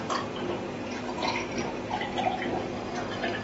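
A person drinking from a glass: faint gulps and small liquid sounds, with several short soft clicks.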